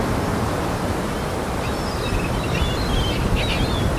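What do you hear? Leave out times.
Waterbirds calling, short high wavering calls in two loose spells, over a steady rush of wind and lake waves.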